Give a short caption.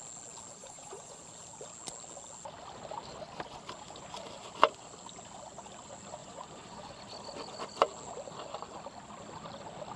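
Creek water trickling steadily, with a steady high-pitched tone above it and a few scattered sharp knocks.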